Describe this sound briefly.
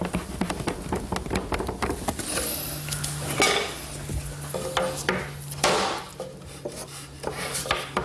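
Mallet blows knocking glued shelves down into their dadoes in a cabinet side: a long series of irregularly spaced sharp knocks.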